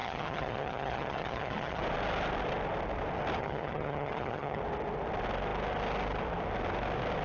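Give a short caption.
Go-kart motor running at speed, heard very loud and close from on board the kart. Its note wavers gently up and down over a steady rumble.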